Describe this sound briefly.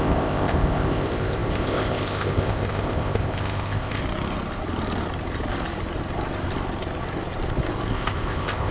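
Small motorcycle engine running as the bike rides along a rough gravel track, with wind and track noise on the microphone.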